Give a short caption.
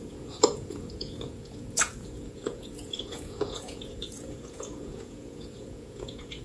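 Close-up chewing of a garlic shrimp dipped in creamy Alfredo sauce, mouth closed: soft wet smacks and small mouth clicks at irregular intervals, fairly faint.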